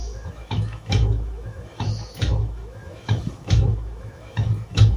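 Homemade 12-volt electric hammer press striking over and over as copper strip is fed through it. Each stroke is a dull knock with a sharp click, coming roughly every half second to a second.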